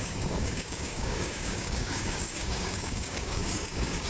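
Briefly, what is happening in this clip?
Covered goods wagons of a diesel-hauled freight train rolling past close by: a steady rumble and clatter of wheels on the rails, with a steady high-pitched hiss above it.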